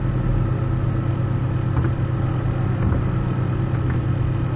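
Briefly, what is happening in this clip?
Steady low hum with a few light, scattered keyboard clicks as a password is typed at a terminal.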